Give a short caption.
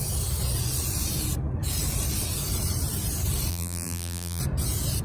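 Aerosol can of tire shine spraying onto a tire in a long hiss.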